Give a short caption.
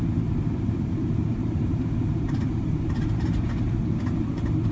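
Airliner cabin noise while taxiing: the jet engines and airframe make a steady low drone with a steady hum.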